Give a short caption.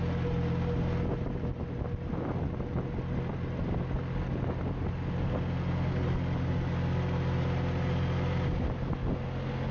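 Compact tractor engine running steadily under way, with road and wind noise.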